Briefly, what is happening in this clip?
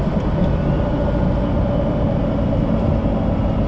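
Mercedes-Benz O 530 G Citaro articulated bus under way, its diesel engine running steadily.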